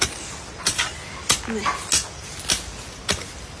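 A long-handled metal garden hoe striking into dry, stony soil, digging planting holes. About six even chops come roughly every 0.6 seconds.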